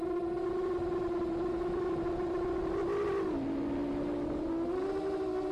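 FPV drone's electric motors and propellers whining as heard through the onboard camera. The pitch dips about halfway through, then rises again.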